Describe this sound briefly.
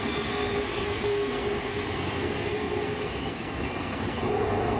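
Boeing 737-300's CFM56-3 turbofan engines running at high power: a loud, steady jet roar with a whining tone.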